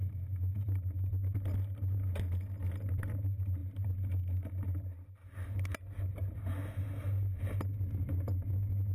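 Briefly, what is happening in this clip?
Steady, loud low rumble of a bicycle ride picked up through a seat-post-mounted GoPro Hero 2.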